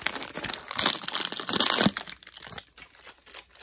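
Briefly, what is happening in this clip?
A foil chocolate wrapper being crinkled and crumpled in the fingers.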